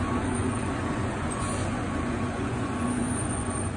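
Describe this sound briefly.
Mack front-loader garbage truck's diesel engine running as the truck manoeuvres and turns, with its backup alarm beeping repeatedly over the engine.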